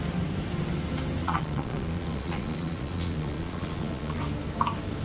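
Tomatoes and peppers sizzling steadily on a hot saj griddle, with a few short clicks.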